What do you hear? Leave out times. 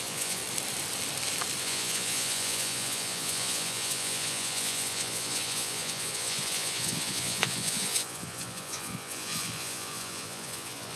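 Thick steak sizzling on a hot iron griddle plate over a wood fire, with scattered crackles.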